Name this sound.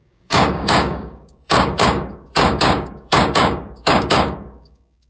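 pistol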